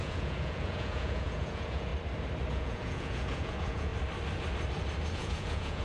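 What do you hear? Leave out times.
Autorack freight cars rolling past on steel rails: a steady, loud low rumble of wheels on track with a continuous rattle and clatter.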